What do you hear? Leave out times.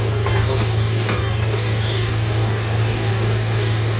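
Alan Keef 0-6-2 diesel locomotive's 2-litre Perkins engine running with a steady low hum as the train approaches, growing slightly louder.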